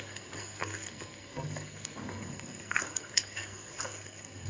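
Eggs frying in oil and tomato masala in an aluminium pan: a light sizzle while a spatula stirs and scrapes through them. A sharp click about three and a half seconds in.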